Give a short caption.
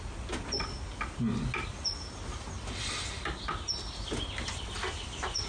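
Light clicks and taps of parts being handled and fitted by hand in a car's engine bay.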